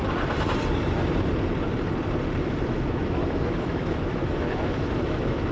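Steady low rumble of road traffic in the street.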